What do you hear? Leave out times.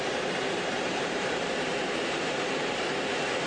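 Steady rush of air around a glider's canopy during aerotow, mixed with the drone of the tow plane's engine ahead.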